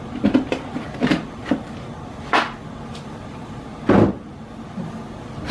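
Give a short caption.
A plastic lid being pressed onto a plastic tub of lard: a rustle and a run of small clicks.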